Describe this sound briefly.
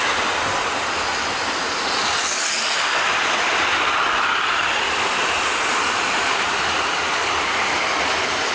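00 gauge model trains running on track laid on carpet.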